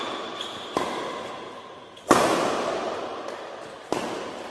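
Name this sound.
badminton racket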